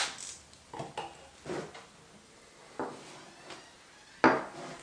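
Metal knocks and clunks from a front-wheel-drive CV half axle being handled against the engine and concrete floor: about six separate sharp knocks, the loudest about four and a half seconds in.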